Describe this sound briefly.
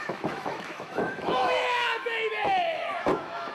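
Wrestling crowd in a hall, several voices shouting and yelling over one another.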